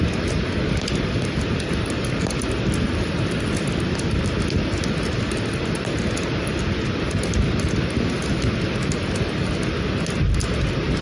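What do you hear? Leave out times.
Wood fire burning in a small metal fire pit, crackling with irregular sharp pops over a low steady rush.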